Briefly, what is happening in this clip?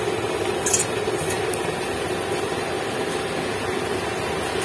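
A steady mechanical hum with a constant low tone, like a fan or small motor running.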